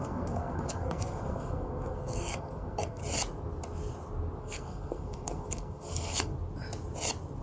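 Putty knife scraping and spreading wood putty over a chewed door frame: a run of short, irregular scrapes, over a faint steady low rumble.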